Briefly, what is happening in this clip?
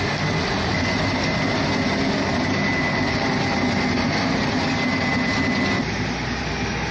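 A sugarcane harvester and the tractor hauling beside it running hard while cutting cane, a dense steady din of diesel engines and machinery. The sound shifts abruptly a few times.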